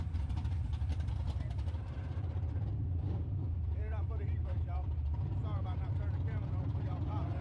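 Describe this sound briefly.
Dirt late model race car's V8 engine running at a steady idle, a deep, even rumble throughout.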